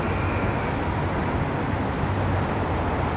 An average hour on a typical day in the Seattle business district. I walked all over downtown listening for interesting acoustic environments. This one offered a tiny patch of greenery (with birds) surrounded by a small courtyard (with pedestrians) and a large angled glass bank building behind, which broke up the reflections from the ever-present traffic.
Major elements:
* Cars, trucks and busses
* Pedestrians
* Police and ambulance sirens
* Birds (seagulls and finches)
* Commercial and private aircraft